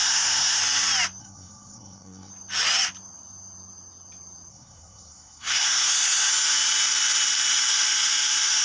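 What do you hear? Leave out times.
Cordless drill spinning up and running in several short bursts.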